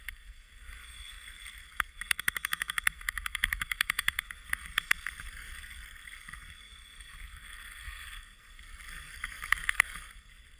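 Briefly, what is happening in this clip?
Alpine skis running down a groomed slope, heard from a camera on the skier: a steady scraping hiss of the skis on hard-packed snow with rapid crackling chatter, over a low wind rumble.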